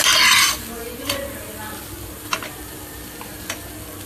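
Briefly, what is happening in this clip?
A bread slice frying in shallow oil in a pan, with five short bursts of sizzling as a steel spatula flips it back into the hot oil, and light taps of the spatula on the pan between them.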